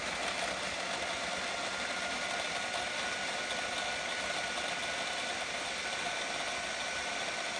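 Ninja food processor motor running steadily with its dough attachment fitted, shredding drained canned jackfruit: a continuous whirring drone with a faint steady high tone.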